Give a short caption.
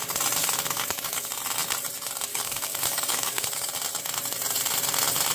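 MIG welder arc crackling steadily while welding steel exhaust pipe; the welder is a small 110-volt unit run with shielding gas.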